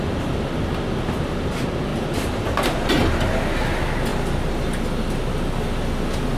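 A 2020 MAN Lion's City Ü (A20) city bus, heard from on board, running with a steady drone. One short clatter comes about three seconds in.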